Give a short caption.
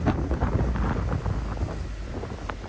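Wind buffeting the microphone on the roof of a moving Isuzu Elf minibus, with the diesel engine running underneath.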